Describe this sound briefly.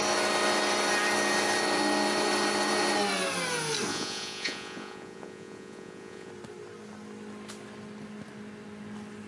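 Woodworking jointer running with a steady whine.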